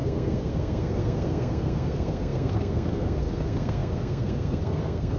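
Steady low rumbling noise of wind buffeting the microphone in blizzard conditions, with no distinct events.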